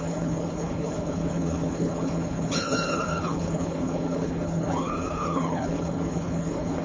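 A cat meows twice: a short, level meow about two and a half seconds in, then a meow that rises and falls in pitch a couple of seconds later, over a steady low hum.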